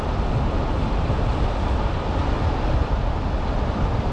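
Steady road and wind noise of a vehicle driving at low speed, a continuous low rumble without any distinct events.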